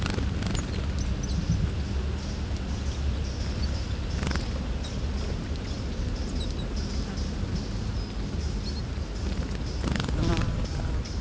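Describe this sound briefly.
A songbird bathing in shallow water.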